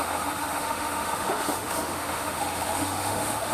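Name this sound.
tractor engine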